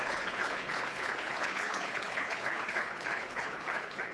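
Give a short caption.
Applause from a roomful of people clapping.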